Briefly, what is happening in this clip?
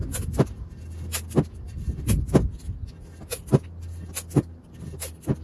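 Painter's masking tape being pulled off the roll, torn and pressed by hand onto an aluminum wheel rim: many irregular sharp clicks and crackles.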